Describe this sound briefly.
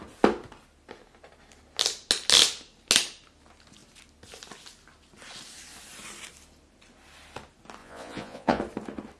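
A cardboard pistol box handled and turned over on a table.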